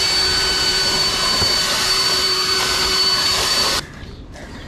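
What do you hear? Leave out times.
Digging and scraping in dirt and brush with a shovel and by hand: a dense run of irregular scrapes and clicks.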